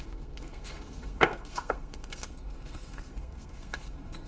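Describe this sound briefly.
Paper banknotes and plastic vellum cash envelopes being handled.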